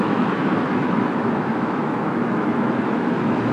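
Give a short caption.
Steady distant road traffic.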